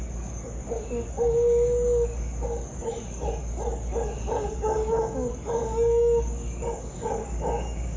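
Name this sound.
animal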